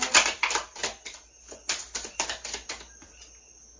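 Deck of tarot cards being shuffled by hand: a quick, irregular run of crisp papery card flicks that stops about three seconds in.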